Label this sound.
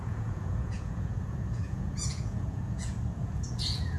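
bird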